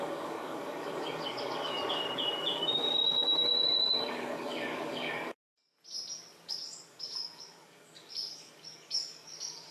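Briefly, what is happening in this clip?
Field sparrow singing: a few whistled notes that speed up into a fast trill, over a steady low background rumble. After a brief cut, a series of short high chirps repeats in quick bursts.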